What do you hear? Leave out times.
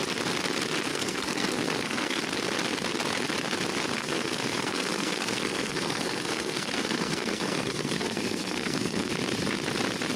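Steady, even rush of wind and radial-engine noise heard from aboard a GEICO Skytypers SNJ-2 trainer in flight.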